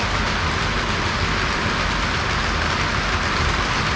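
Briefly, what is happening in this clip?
HO-scale model trains rolling over sectional roadbed track.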